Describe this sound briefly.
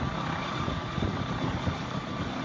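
Helicopter running steadily in a hover: a dense rotor and engine rumble with a thin, steady whine above it.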